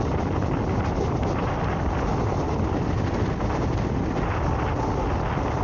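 Steady running rumble of a moving vehicle, with wind noise on the microphone.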